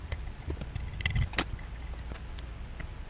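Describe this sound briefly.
Light clicks and taps of small metal parts being handled on an automatic-transmission valve body.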